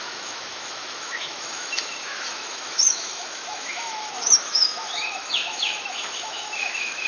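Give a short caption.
Insects droning steadily at a high pitch.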